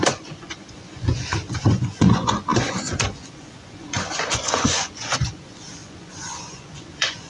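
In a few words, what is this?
model building parts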